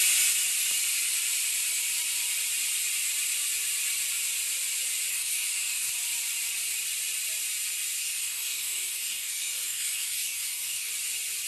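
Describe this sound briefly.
Profile Elite BMX cassette hub freewheeling on a spun wheel: its pawls click so fast they merge into a loud, steady, high buzz.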